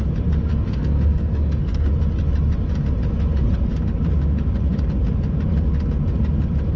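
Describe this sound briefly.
Steady low rumble of a freight locomotive's cab, with a faint steady tone above it.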